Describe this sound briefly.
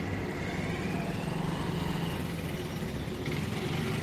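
Small commuter motorcycle engine running at low speed on a riding-test course.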